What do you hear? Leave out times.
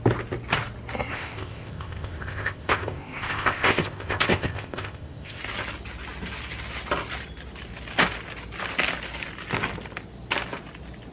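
Plastic-wrapped packets crinkling and rustling as they are handled, with irregular clicks and light knocks of small items being set into a plastic storage case.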